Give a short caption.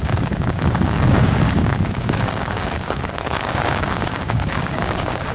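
Steady rain falling on wet ground and hard surfaces.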